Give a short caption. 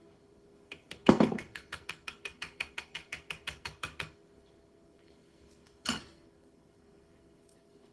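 Wire whisk and utensils clinking against glass and ceramic mixing bowls while cake batter is scraped out: scattered light clicks.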